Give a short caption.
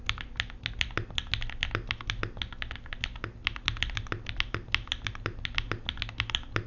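Continuous fast typing on a Mode Eighty mechanical keyboard: a dense, quiet stream of key clacks with brief pauses. The keyboard has lubed and filmed Durock POM switches with PE switch pads under EPBT PBT keycaps, on an FR4 plate in a stack mount.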